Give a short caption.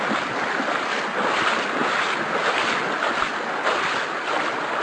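Swollen, muddy floodwater river rushing.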